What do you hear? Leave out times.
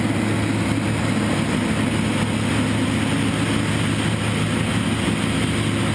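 Heavy diesel engines of a wheel loader and a road-train prime mover working hard under load as the loader tows the bogged truck up a sandy bank.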